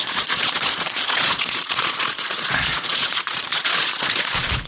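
Clear plastic wrapping around a bundle of bagged diamond-painting drills crinkling as it is handled, a dense crackling rustle with a short pause near the end.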